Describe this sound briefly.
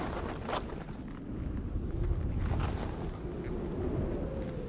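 Edges sliding and turning on packed snow.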